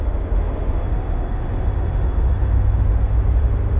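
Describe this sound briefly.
ED9E electric multiple unit running toward the listener over snow-covered track: a steady rumble of the train with a deep low drone.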